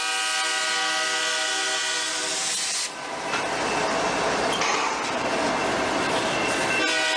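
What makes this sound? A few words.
train horn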